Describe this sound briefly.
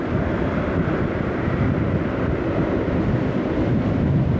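Boeing 777's twin GE90 turbofan engines running with a loud, steady rumble as the jet rolls along the runway.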